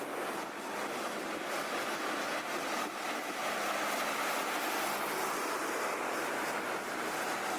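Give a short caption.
Vintage farm tractors driving past one after another, their engines running steadily.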